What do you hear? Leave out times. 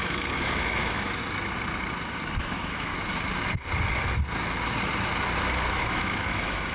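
Racing kart engine heard onboard under racing load, its roar rising and falling with the throttle through the turns, mixed with the engines of the karts around it and rushing air.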